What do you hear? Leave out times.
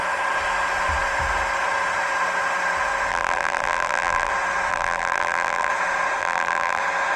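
Roco H0-scale EDK 750 model railway crane running along the track, giving a steady whir with a few fixed tones.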